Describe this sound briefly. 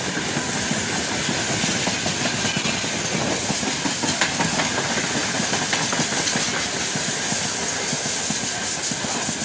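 Open gondola wagons of a long freight train rolling past close by: a steady rumble and clatter of steel wheels on the rails.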